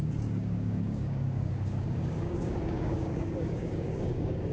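Busy street-market ambience: a steady low engine hum with background voices.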